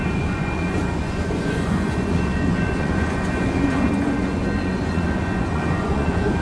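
Freight train tank cars rolling past at a steady pace, their wheels on the rails making a continuous heavy rumble, with a few thin, steady high tones held over it.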